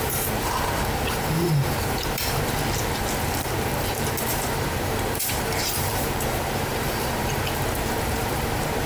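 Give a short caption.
Scattered sharp clicks and snips of eating and of kitchen scissors cutting snow crab legs, over a steady background hum.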